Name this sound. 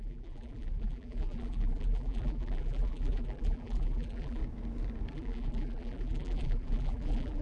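bicycle tyres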